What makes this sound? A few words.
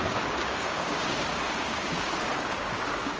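ocean waves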